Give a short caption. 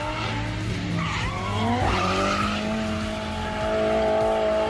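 Drift cars sliding through a corner, engines revving hard with the pitch sweeping up and down as the throttle is worked to hold the slide, over the screech of spinning, smoking tyres.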